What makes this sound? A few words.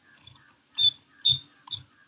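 click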